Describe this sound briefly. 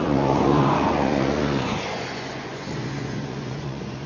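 A motor vehicle passing by.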